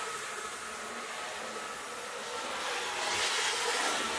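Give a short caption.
HO-scale IHC Premier dual-motor GG-1 model locomotive running on the layout track: a steady whir of its motors and gearing with the wheels on the rails. It swells and fades a little as the locomotive moves nearer and farther away.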